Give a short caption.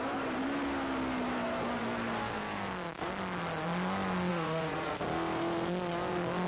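BMW M3 race car's four-cylinder engine running hard, its pitch climbing and falling again and again as it accelerates, changes gear and slows for bends.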